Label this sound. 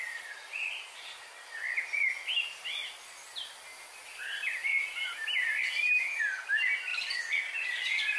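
bird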